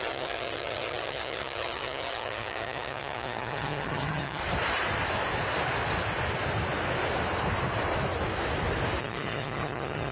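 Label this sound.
jet airliner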